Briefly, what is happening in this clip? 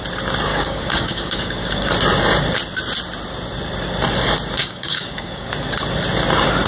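Snap-off craft knife with a sharp-angled blade cutting through paper: a run of irregular sharp ticks and short scratches as the blade is drawn along the outlines in small strokes.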